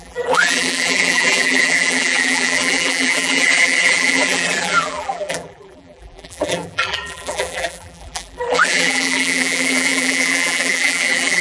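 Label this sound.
leaf blower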